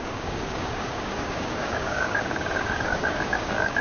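Steady hiss of rain falling on woodland, slowly building, with a high, rapidly pulsing animal call joining in about halfway through.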